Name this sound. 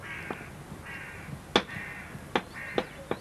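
crow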